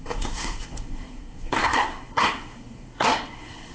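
Hands handling a cardboard trading-card box and a stack of cards on a table: light rustling and small clicks, then two sharp taps about a second apart, the loudest sounds.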